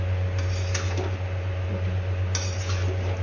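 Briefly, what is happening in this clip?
Metal spoon stirring bow-tie pasta in a large aluminium pan, scraping and clinking against the metal a few times, over a steady low hum.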